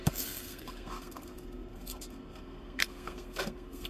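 Resin diamond-painting drills rattling and clicking in their plastic storage container as it is handled, with a few sharp clicks, the loudest about three seconds in.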